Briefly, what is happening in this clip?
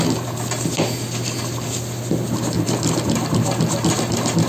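Soft rubber eraser scrubbing a tarnished silver 100-franc coin, in stretches of rapid scratchy rubbing strokes with short pauses, to lift the black tarnish. A few short clicks come between the stretches.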